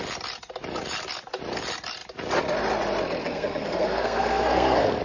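Husqvarna 125B leaf blower's small two-stroke engine being pull-started on choke: a couple of seconds of rope pulls and uneven firing, then it catches about two and a half seconds in and runs with its speed wavering up and down, cutting off suddenly at the end. The engine has carburetor trouble: it doesn't prime well and won't run off choke.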